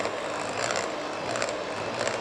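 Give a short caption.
Electric hand mixer running steadily, its twin beaters creaming margarine and sugar in a glass bowl, with frequent clicks as the beaters strike the glass.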